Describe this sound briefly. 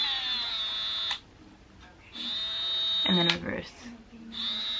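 Cordless electric nail drill (e-file) handpiece motor running with a high whine, its pitch climbing in steps as the speed is turned up from medium towards high speed. The whine is loudest near the top speed.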